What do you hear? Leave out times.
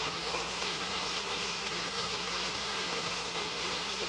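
Engine of a Grasshopper 727K zero-turn mower, a 27 HP Kohler EFI gas V-twin, running steadily as the mower drives along.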